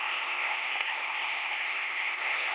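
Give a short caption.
Flood-swollen river rushing over rocks: a loud, steady, hissing rush of water with no deep rumble.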